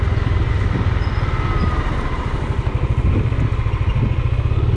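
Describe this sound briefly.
Yamaha Aerox 155 scooter's single-cylinder engine running under way at low road speed, under a heavy, steady low rumble.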